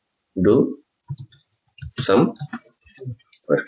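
Computer keyboard keys clicking in a quick, irregular run of keystrokes as a word is typed.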